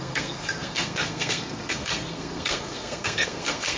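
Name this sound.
knocking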